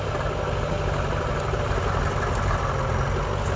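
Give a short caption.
Diesel engines of a farm tractor and a JCB backhoe loader running steadily.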